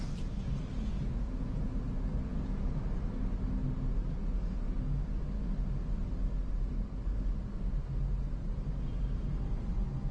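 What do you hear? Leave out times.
A diesel coach engine running at low speed with a steady low rumble, heard from inside the bus cabin.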